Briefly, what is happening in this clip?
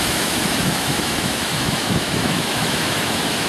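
Small lake waves breaking and washing onto the beach, with wind buffeting the microphone. The wash swells louder and eases off a few times.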